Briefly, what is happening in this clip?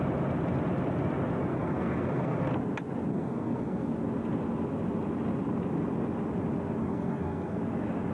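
Steady road and engine noise of a moving car heard from inside the cabin, a continuous low rumble.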